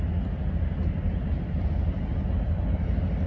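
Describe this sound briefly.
A steady low rumble with a faint hiss above it, unchanging throughout.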